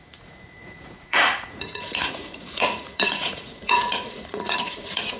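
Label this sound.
spoon and bowl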